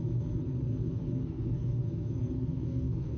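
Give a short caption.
A steady low background hum, even throughout, with no other sound over it.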